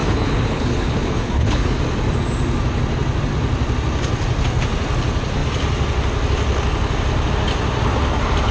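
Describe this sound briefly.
Yamaha FZ-07's parallel-twin engine idling steadily at a standstill.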